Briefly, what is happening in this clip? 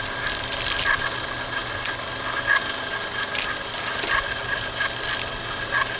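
Steady analog-style background noise: hiss with a faint low hum and a thin high tone, broken by scattered irregular clicks and crackles like worn film or old tape.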